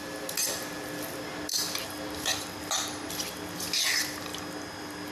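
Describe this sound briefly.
A fork clinking and scraping against a bowl while mixing noodles.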